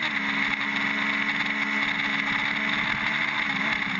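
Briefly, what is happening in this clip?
Sport motorcycle engine running at road speed with heavy wind noise on the microphone.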